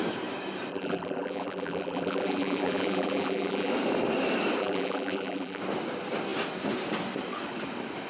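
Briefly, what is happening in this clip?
Container freight train passing close by.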